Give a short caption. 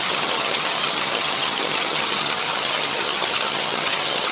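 Steady rain falling on a camping tent, an even, unbroken hiss of drops.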